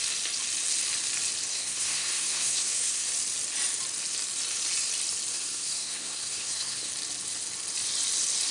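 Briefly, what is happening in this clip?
Vegetable slices shallow-frying in oil in a small frying pan: a steady sizzle.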